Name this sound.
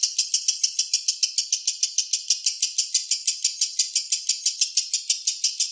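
lovebird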